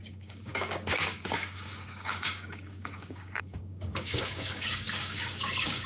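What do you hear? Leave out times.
Kitchen counter handling sounds: scattered clicks and knocks of plastic berry clamshells, a spoon and a glass mug as fruit and oats go into a yogurt bowl.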